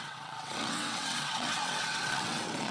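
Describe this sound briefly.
Enduro motorcycle engines revving hard off-road, several bikes heard in turn. The pitch rises and falls over and over as the riders work the throttle up rough climbs.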